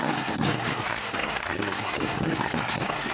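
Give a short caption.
Dense, continuous crackle of many firecrackers going off at once, with scattered deeper bangs among them.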